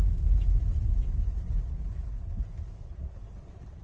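Low rumble inside a moving car's cabin on a rain-soaked road, fading away over the last two seconds.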